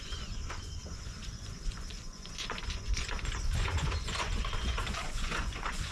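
A young horse moving around a lunging circle: irregular knocks and clicks of hooves and tack, over a steady low rumble.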